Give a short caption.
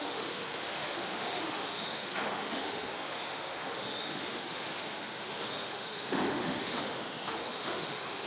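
Several radio-controlled electric touring cars with 17.5-turn brushless motors racing on carpet: overlapping high motor whines rising and falling as the cars accelerate and brake, over a steady tyre hiss, with a few sharp knocks along the way.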